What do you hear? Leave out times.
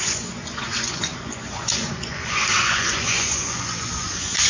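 Dry leaves and twigs crackling and rustling as a baby monkey moves about and handles them.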